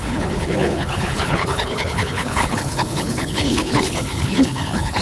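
Dogs panting with short, quick breaths close to the microphone.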